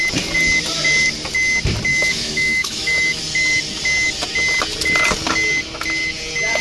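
Maruti Suzuki Dzire's dashboard warning chime beeping steadily, a short high beep about two to three times a second. Over it, a few sharp clicks of the plastic clock-spring unit and connectors being handled, loudest about four and a half to five and a half seconds in.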